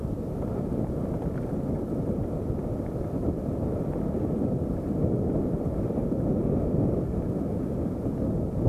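Steady wind noise buffeting an action camera's microphone during a fast mountain-bike descent, mixed with the low rumble of the bike rolling over a loose gravel trail.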